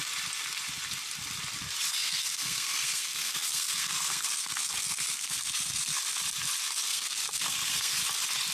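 Grouse meat sizzling as pieces are laid into a hot cast-iron skillet. The sizzle means the pan is hot enough to fry. The hiss grows louder about one and a half seconds in as more pieces go in.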